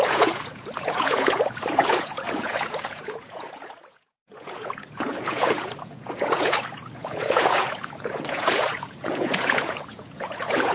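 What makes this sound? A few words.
water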